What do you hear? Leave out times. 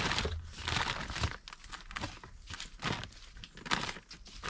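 Irregular rustling and crinkling in short noisy bursts, close-up handling noise of gear being worked with by hand.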